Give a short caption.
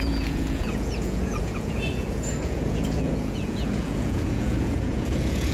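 Chickens clucking over a steady low rumble like a running engine or passing vehicle.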